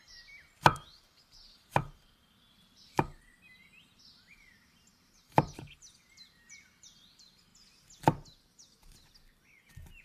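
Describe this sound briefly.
Cleaver chopping garlic cloves and dill on a wooden board. A few single strokes come first.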